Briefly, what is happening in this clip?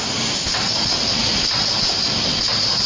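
Automatic wire mesh welding machine running: a steady hiss of compressed air from its pneumatic welding cylinders.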